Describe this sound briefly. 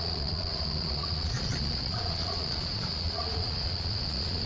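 Crickets and other insects chirring steadily in several high pitches at once.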